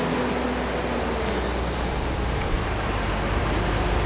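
Mensch sand bedding truck running steadily as it throws out the last of its sand into the stalls, its mechanism left running to clear itself out once the load is empty. It makes a continuous mechanical noise with a low hum beneath it.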